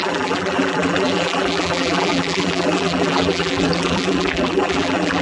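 Waves washing against a jetty with wind buffeting the microphone: a steady rushing, with a few faint ticks scattered through it.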